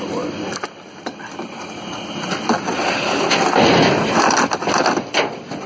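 Steel tow chain clanking and scraping against the metal deck of a flatbed truck as it is handled. It starts suddenly about four seconds in, with a few separate knocks after it.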